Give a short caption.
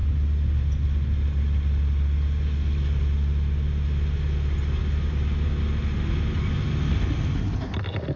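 1988 Caterpillar D4C bulldozer's diesel engine running steadily under load as its blade pushes a pile of shale.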